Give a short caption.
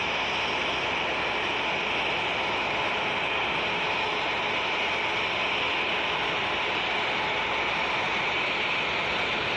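Steady jet noise of an Antonov An-124 Ruslan's four turbofan engines as the cargo jet comes in to land, touches down and rolls out on the runway.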